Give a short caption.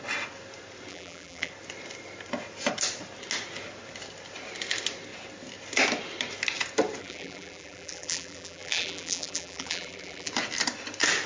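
Alcatel 3C smartphone's plastic case being pried open with a thin flat tool: irregular clicks and snaps as the clips give, with brief scraping and handling between them.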